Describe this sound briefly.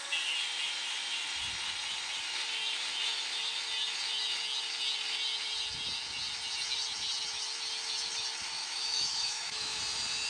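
Electric angle grinder with a thin abrasive cut-off disc cutting into a rusty steel beam: a steady motor whine over a loud grinding hiss.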